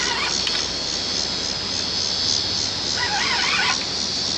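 Steady, evenly pulsing high-pitched insect chorus from the riverbank vegetation. Two brief warbling calls are heard, one at the start and one about three seconds in.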